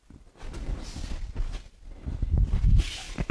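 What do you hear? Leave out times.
Bare feet stepping and shuffling on a judo mat, with clothing rustling as two men reach and pull for grips.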